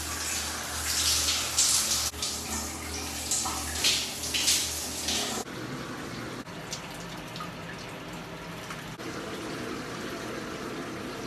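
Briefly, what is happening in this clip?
Shower spray running and splashing, heard as a steady hiss of water that jumps in level at several cuts.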